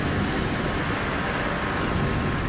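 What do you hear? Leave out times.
Motor and propeller of an EPP foam FPV plane, heard from the plane's own onboard camera: a steady whine with wind rushing over the microphone.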